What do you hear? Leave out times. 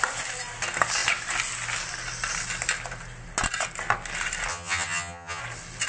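Metal ladle clinking and scraping against a stainless steel pot and the crab shells as the crabs are stirred, in sharp irregular knocks.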